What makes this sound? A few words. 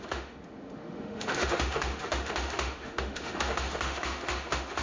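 power hammer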